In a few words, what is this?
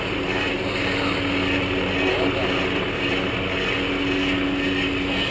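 helicopter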